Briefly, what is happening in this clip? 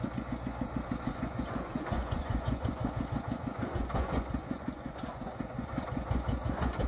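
Chinese single-cylinder diesel engine of a Vietnamese three-wheeled công nông dump truck running with a fast, even knock.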